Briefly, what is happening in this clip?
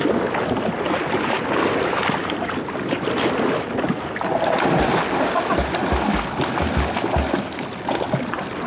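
An Irish Setter splashing in lake water, pouncing at it again and again with a run of sharp splashes.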